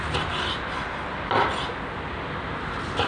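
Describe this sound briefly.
Knife chopping food on a cutting board.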